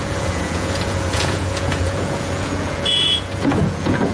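Heavy construction machinery engine running steadily at a constant speed. About three seconds in there is a short high beep, followed by a few clanks near the end.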